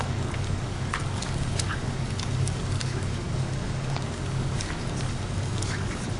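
Small irregular splashes and drips of bath water from a pet hedgehog paddling in a bubble bath, as scattered sharp ticks over a steady low hum.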